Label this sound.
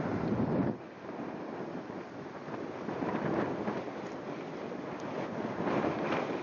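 wind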